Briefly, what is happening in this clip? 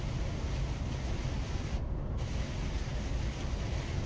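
Heavy rain drumming on a semi-truck's windshield and cab over the steady rumble of the truck's engine and tyres on the wet highway, heard from inside the cab.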